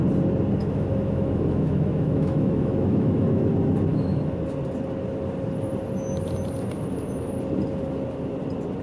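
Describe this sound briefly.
Bus engines and street traffic.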